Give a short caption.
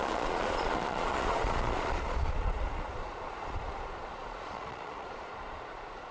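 Keio Line electric commuter train passing through the station at speed without stopping: a loud rolling rumble and clatter of steel wheels on the rails.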